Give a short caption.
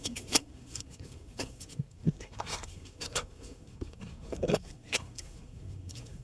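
Small objects being handled and set down in a cabinet: scattered clicks and light knocks, with soft rustling of clothes and plastic.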